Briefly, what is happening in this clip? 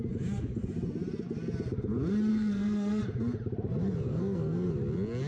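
Small four-stroke peewee dirt bike engine running hard, its revs rising and falling again and again as the bike is ridden.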